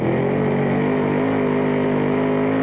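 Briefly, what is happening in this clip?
Dirt-track stock car's engine heard from inside the cockpit under racing load, its pitch climbing on the straights and falling back into the turns, over and over through the laps.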